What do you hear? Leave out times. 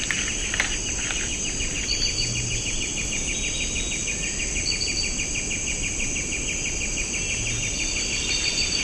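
Rainforest insect chorus: steady high-pitched trilling with a pulsing buzz beneath it through most of the stretch.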